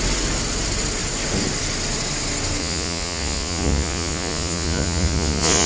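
Tractor diesel engines running steadily while a tipping trailer unloads chopped grass silage onto the pit. A short sharp knock comes near the end.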